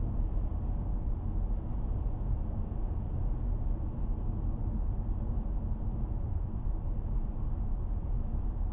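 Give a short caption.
Steady road noise inside the cabin of a 2005 BMW 730d diesel automatic saloon cruising at motorway speed: an even low rumble of tyres and engine that stays level throughout.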